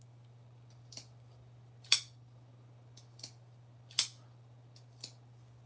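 Folding pocket knife being handled, its blade and lock giving five short, sharp metallic clicks spread over a few seconds, the loudest about two seconds in.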